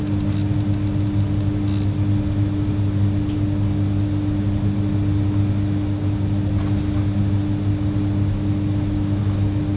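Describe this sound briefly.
A steady low hum runs throughout.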